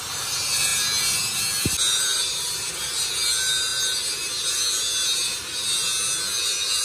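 Angle grinder running steadily with its disc pressed against a steel truck rear axle housing, grinding down a weld bead on the differential housing.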